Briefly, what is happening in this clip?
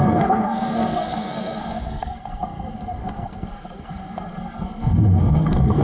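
Scuba diver breathing through a regulator underwater.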